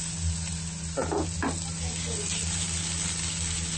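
Chopped onions and garlic sizzling in oil in a frying pan on a gas hob, over the steady low hum of a kitchen chimney fan.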